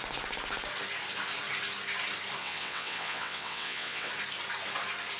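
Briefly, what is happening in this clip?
Water from a pump hose pouring and splashing into a glass aquarium, over a steady pump hum.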